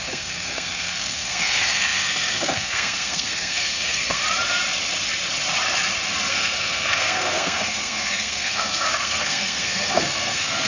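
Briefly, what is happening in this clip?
Steady hiss of a jet of water from a handheld spray nozzle striking plastic toys and spattering into a plastic tub.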